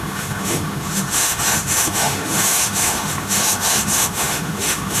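A flat brush spreading a thin coat of varnish over a painting in quick back-and-forth strokes: faint, hissy swishes, about two or three a second.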